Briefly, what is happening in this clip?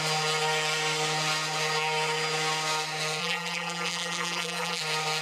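DeWalt random-orbit palm sander running steadily on a painted wooden box: a motor hum with the rush of the pad on the paint, sanding an oil-paint base coat flat.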